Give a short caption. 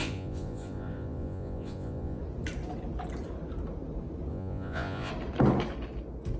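Close-up eating sounds of someone chewing a dry biscuit, with soft wet mouth clicks and smacks.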